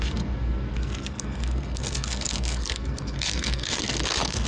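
Crinkling of a foil Pokémon 'Trick or Trade' booster pack wrapper being picked up and torn open, with the densest, loudest rips and crackles from about three and a half to four and a half seconds in.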